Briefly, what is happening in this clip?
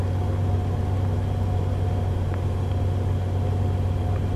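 Car engine idling steadily, a low even hum heard from inside the cabin.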